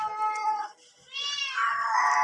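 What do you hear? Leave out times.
Domestic cat yowling repeatedly.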